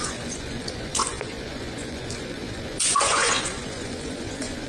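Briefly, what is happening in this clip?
Small water balloons popped one after another with a pin.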